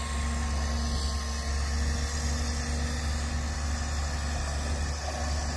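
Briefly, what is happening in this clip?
Heavy diesel earthmoving machinery running steadily at a low drone, with a few scattered metallic knocks and clunks.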